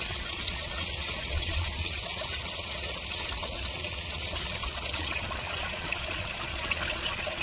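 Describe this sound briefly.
A small garden-pond waterfall splashing and trickling steadily into a koi pond.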